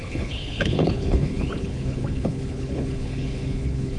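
Bow-mount electric trolling motor switching on about halfway through and running with a steady hum, over low rumble. A short knock sounds about a second in.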